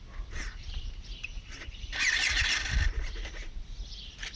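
Birds chirping outdoors, with a short flurry of quick high calls about two seconds in. Small clicks and handling noises, and a low rumble of wind on the microphone, sit underneath.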